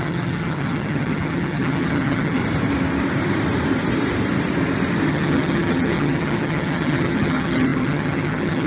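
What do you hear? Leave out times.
Loaded coke train of Eas and Ealos open freight wagons rolling past as it departs, a steady noise of steel wheels running over the rails.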